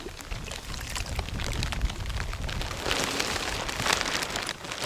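Rain falling, with gusts of wind rumbling on the microphone; the rain noise grows louder about three seconds in.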